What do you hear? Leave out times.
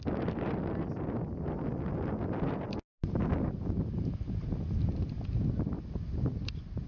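Wind buffeting a camera microphone outdoors, a continuous low rumble that swells in gusts.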